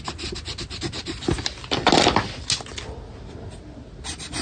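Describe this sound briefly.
Coloured pencil shading on a paper colouring page: a fast, even scratching of back-and-forth strokes.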